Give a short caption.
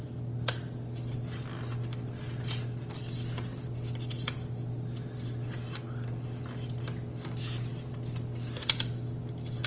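A square of origami paper being folded and creased by hand into blintz folds: scattered rustles and short sharp crackles as the paper is turned and pressed flat, over a steady low hum.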